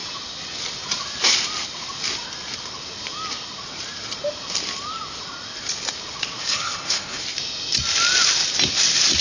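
Outdoor rural ambience: a bird gives short chirping calls every second or so over a steady high background. Near the end a stick digging into the ground knocks and rustles through dry leaf litter, sharp and louder than the rest.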